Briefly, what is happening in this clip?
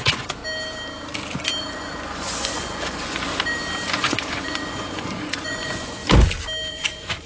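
Range Rover cabin warning chime beeping repeatedly.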